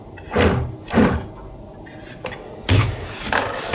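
A cardboard-sided filament spool being lifted out of a plastic filament-dryer chamber: a few light knocks and scrapes, with the sharpest knock about three seconds in.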